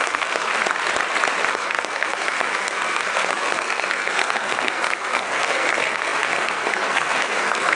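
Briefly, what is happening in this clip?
An audience applauding: many people clapping in a dense, steady patter that goes on without a break.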